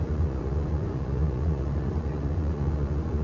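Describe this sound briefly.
Steady cabin noise of an Airbus A320-200 airliner in flight: engine and airflow noise, a deep, even rumble that stays the same throughout.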